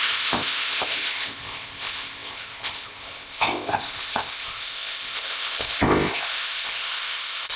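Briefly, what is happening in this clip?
Prawns, onion, garlic and ginger sizzling in oil in a hot non-stick frying pan while being stir-fried with a spatula. The sizzle is steady, with a few scrapes and knocks of the spatula against the pan as the food is turned.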